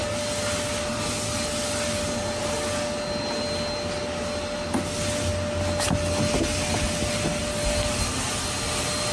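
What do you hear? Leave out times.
Paperback books being handled and leafed: a few soft knocks and paper rustles.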